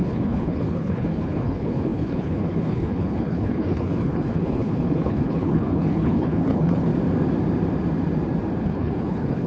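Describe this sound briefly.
Cabin noise of a jet airliner landing.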